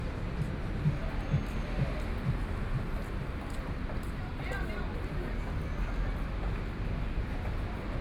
台北市中山區 - on the road
Walking on the road （ZhongShan N.Rd.）from Nong'an St. to Jinzhou St., Traffic Sound, Binaural recordings, Zoom H4n + Soundman OKM II